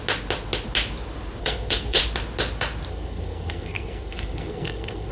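A small bottle of Semilac gel polish shaken by hand, giving a run of sharp clicks, about four half a second in two short bursts, that stop about two and a half seconds in. Fainter small ticks follow as the bottle is handled.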